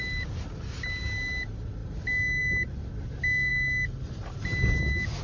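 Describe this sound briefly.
Pickup truck crawling slowly over a rough dirt trail, heard from inside the cab: a steady low engine and tyre rumble with occasional bumps.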